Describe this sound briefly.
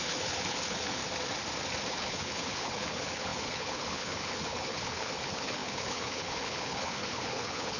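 Mountain stream running over granite rocks.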